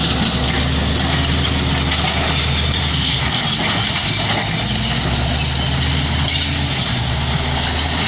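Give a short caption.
Crawler bulldozer's diesel engine running steadily under load as its blade pushes rock and soil.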